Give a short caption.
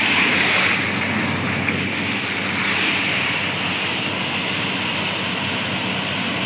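FY-300 pneumatic down-the-hole water-well drilling rig running as it drills: a steady, loud rush of air over a low engine hum as compressed air blows cuttings and dust out of the borehole.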